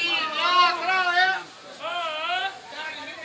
Greenmarket, Athina, Grecja - (527) BI Greenmarket on Saturday